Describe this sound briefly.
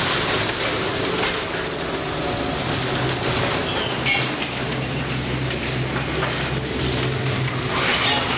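Ship's engine and machinery giving a steady low hum inside the wheelhouse, under a rushing wash of storm wind and heavy sea against the hull and windows.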